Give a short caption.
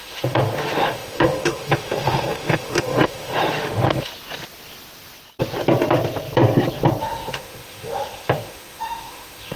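Sandpaper rubbed by hand over rusty steel tin snips to take off the rust, in fast back-and-forth strokes.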